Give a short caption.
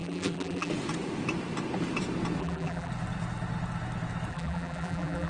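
Car running and driving, heard from inside the cabin, with scattered clicks and rattles.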